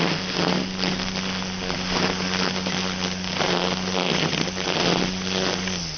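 Wild Badger 40-volt cordless string trimmer running at a steady speed, its spinning line cutting grass with repeated swishing strikes. Near the end the motor winds down as the trigger is let go.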